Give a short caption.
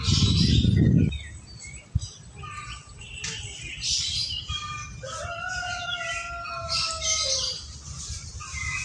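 Zebra dove (perkutut) calling from its cage.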